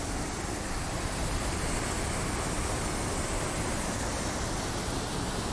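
Steady, even rush of a waterfall's falling water.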